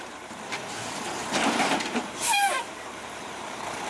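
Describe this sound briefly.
Automated side-loading garbage trucks emptying wheeled carts: the diesel engine runs up to drive the hydraulic lift arm, with repeated bangs and knocks as carts are lifted, shaken and set down.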